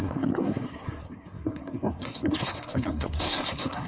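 Irregular knocks and thumps on a small fibreglass boat's hull as someone climbs aboard, with a flurry of scraping and rustling in the second half.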